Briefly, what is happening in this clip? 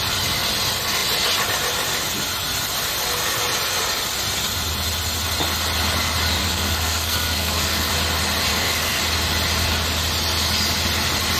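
Wood lathe running steadily while a hand-held turning tool cuts into the spinning wooden spindle, a continuous scraping hiss of the cut over the machine's hum.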